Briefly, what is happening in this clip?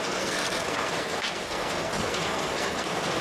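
Steam-powered sawmill machinery running, with the log carriage clattering along its track and scattered knocks.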